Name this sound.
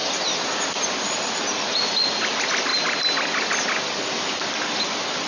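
birds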